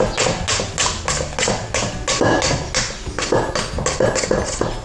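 Spatula knocking and scraping against a metal stand-mixer bowl while gathering up the edges of the dough: a quick, irregular run of taps, some with a short metallic ring.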